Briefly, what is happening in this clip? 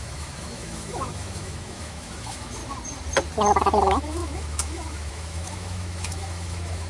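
Hands reassembling a metal spinning fishing reel: faint rubbing and handling of its parts.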